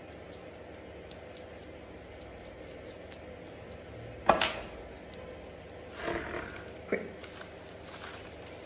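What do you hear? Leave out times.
Light handling of paper and cardstock, with small metallic clicks and clinks from metal bangles.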